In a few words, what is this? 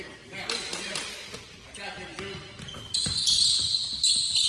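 basketball game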